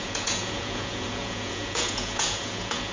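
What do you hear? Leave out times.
Plastic bottom cover panel of a Dell Inspiron 5520 laptop being pressed back into place by hand: irregular clicks and snaps as the panel's clips seat, with a few louder snaps spread through.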